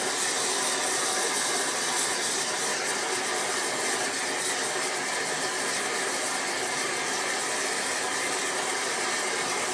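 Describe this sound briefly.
Large gas torch flame melting sterling silver, a loud steady rushing with a fine crackle running through it.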